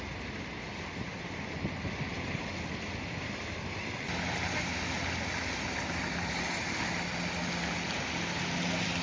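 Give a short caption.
River water splashing and wind buffeting the microphone from a small boat under way.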